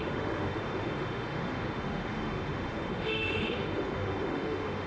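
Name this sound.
vehicle horn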